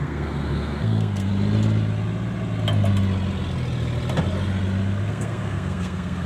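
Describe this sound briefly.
Engines of a farm truck and a Kubota DC-105X tracked combine harvester running as they drive across muddy ground.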